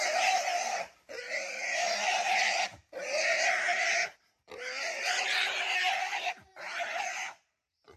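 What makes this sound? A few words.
pig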